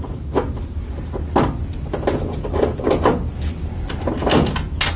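A few light clicks and taps of a Torx-20 driver and screws being worked out of a washer's door switch assembly, spread unevenly, with gloved-hand handling against the metal front panel.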